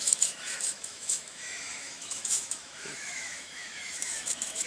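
Crows cawing repeatedly, over a run of short sharp clicks and scrapes from a hilsa being cut on a boti blade.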